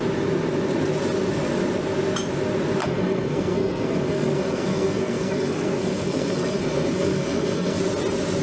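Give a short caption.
Metal ladle stirring and scraping fried rice in a wok, with sizzling, over a gas wok burner.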